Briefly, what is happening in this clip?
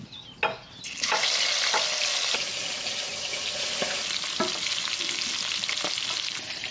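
Whole climbing perch sizzling as they deep-fry in hot oil in an aluminium kadai, with a metal spatula and wire strainer scraping and knocking against the pan as the fish are turned.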